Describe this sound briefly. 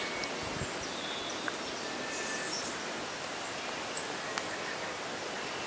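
Wild birds in tropical mountain forest calling and chirping.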